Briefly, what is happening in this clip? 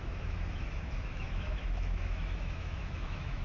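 Outdoor street ambience: a steady low rumble with a hiss of background noise.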